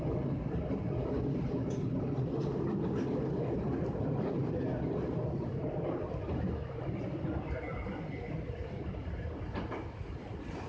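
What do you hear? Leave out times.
5300-series train running through a subway tunnel, heard from inside the car: a steady, loud rumble of wheels on rail.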